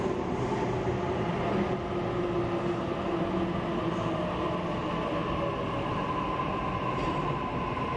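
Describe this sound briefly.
Double-deck Sydney Trains electric train running past the platform.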